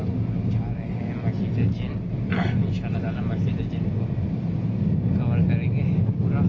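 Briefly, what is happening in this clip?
Steady engine and road drone inside a moving car's cabin, under a man talking.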